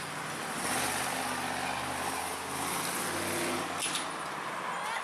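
Engine of a 1940s hot-rod pickup truck running as it drives by, with a deep, low rumble whose pitch lifts a little in places as it pulls.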